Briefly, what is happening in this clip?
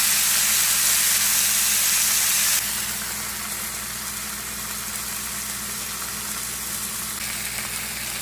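Thin-sliced ribeye frying in oil in a cast-iron skillet, a steady sizzle.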